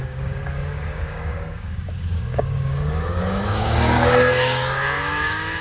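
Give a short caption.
Several performance cars accelerating hard away one after another, each engine revving up through the gears with a drop in pitch at every shift.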